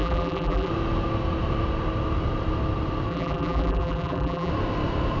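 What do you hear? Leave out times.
Motorcycle engine running on the move.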